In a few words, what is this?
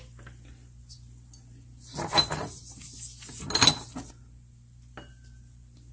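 metal fittings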